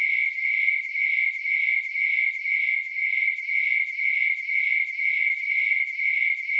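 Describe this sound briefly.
Crickets chirping in a steady, evenly spaced rhythm that does not change.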